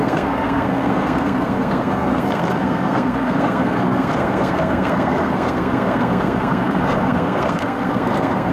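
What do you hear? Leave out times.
Road and traffic noise heard from a moving electric bike: a steady rumble with many small clicks and rattles scattered through it.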